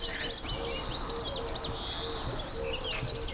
Sound effects > Animals
PORTUGAL MORNING LAKE 5
Some recordings made around sunrise closer to a lake near a forest. Frogs and birds can be heard, Unprocessed recordings made with Zoom recorder